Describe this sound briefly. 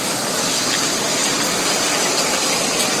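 Rain falling on paving and water: a steady hiss with scattered small ticks of drops.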